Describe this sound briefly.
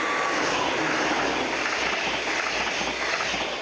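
NS ICMm 'Koploper' electric intercity train passing through the station at speed.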